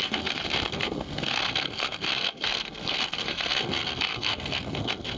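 Rattling vibration noise from a moving dog scooter, carried into the camera through its handlebar mount, a fast irregular clatter over a steady rumble, with wind buffeting the microphone.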